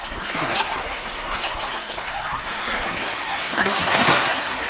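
Water sloshing and splashing as fish are rinsed by hand in a metal basin in the shallows, loudest about four seconds in.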